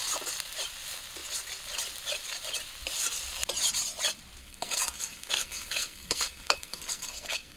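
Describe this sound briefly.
Metal spatula stirring and scraping a thick spice paste frying in oil in a kadai.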